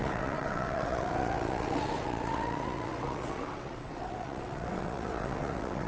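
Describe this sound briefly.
Engine of a passing motor vehicle over a steady low rumble.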